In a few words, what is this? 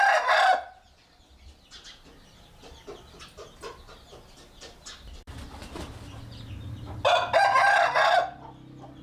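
rooster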